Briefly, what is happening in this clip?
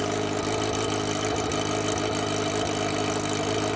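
2010 Kawasaki Z1000's inline-four running through Black Widow race headers with no mufflers fitted, idling loud and even.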